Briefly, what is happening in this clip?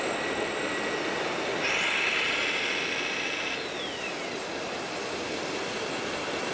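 A radio-controlled 1:8 scale Volvo L350F wheel loader model works while loading soil onto a trailer, with a steady mechanical running noise.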